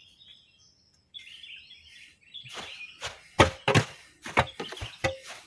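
A wooden pole ramming down into wood shavings in a steel drum, a quick run of thuds about three a second starting about halfway through, packing the shavings tight for charcoal-making. Birds chirp in the background before the thuds begin.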